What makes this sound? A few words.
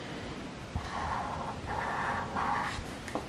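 marker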